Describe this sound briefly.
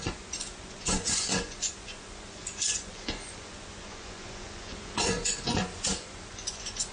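Small metal wheel-assembly bolts clinking and rattling as they are handled and set into the bolt holes of a three-piece wheel's centre and lip. The clicks come in short, irregular clusters with pauses between them.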